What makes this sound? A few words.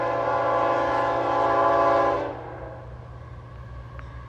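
train horn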